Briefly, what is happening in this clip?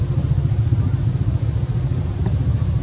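A steady low rumble with no sudden events.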